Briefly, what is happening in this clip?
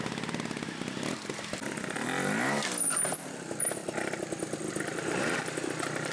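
Trials motorcycle engines picking their way through a rocky section.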